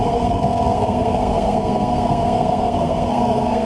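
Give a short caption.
DJI Phantom FC40 quadcopter's brushless motors and DJI 9450 propellers running with a steady whine, heard from the GoPro mounted on the aircraft, the pitch wavering slightly over a low rumble.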